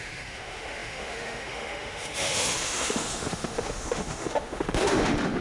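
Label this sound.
firecracker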